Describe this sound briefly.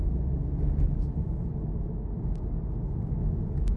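Toyota 86's flat-four engine humming under steady tyre and road rumble, heard from inside the car while driving.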